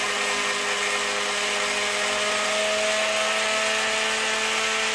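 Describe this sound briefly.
Small battery-powered electric motor in a toy flapper paddle boat, spinning its magnet drive fast with a steady high whine whose pitch drifts slightly up and down.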